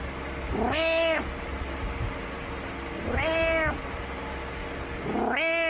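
Domestic cat meowing three times, about two and a half seconds apart. Each meow rises in pitch at the start and then holds. These are insistent calls to get its owner out of bed.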